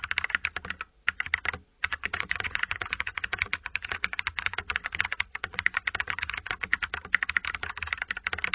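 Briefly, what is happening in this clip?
Fast continuous typing on a GammaKay LK67 plastic-case mechanical keyboard fitted with Feker Panda tactile switches.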